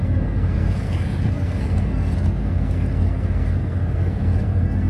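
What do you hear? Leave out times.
A boat's engine running steadily under way, with water rushing past the hull and wind noise on the microphone.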